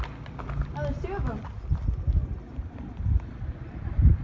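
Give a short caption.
Footsteps scuffing and crunching on loose rock and gravel on a hiking trail, with wind buffeting the microphone in low gusts.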